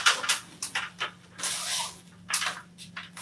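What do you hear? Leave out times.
Vinyl safety flooring being pressed and rubbed into an inside corner of a coved upstand by a gloved hand and hand tool: a run of short, irregular scraping and rustling strokes.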